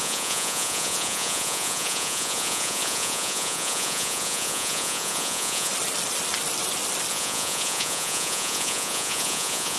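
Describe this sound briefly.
Steady rain falling.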